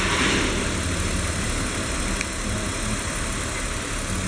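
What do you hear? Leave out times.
BMW E46 328Ci's M52 2.8-litre straight-six idling steadily with the bonnet open, an engine test run.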